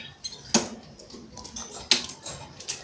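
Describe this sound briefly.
Canary bathing in a cage bath dish: scattered small splashes and wing flicks.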